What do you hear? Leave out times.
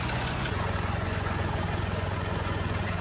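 John Deere 5055E tractor's three-cylinder diesel engine running steadily.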